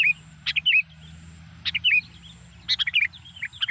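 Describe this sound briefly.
Sooty-headed bulbul (kutilang) calling.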